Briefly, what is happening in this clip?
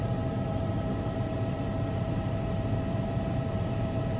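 Helicopter engine and rotor noise heard on board in flight: a loud, steady rumble with a constant whine that does not change.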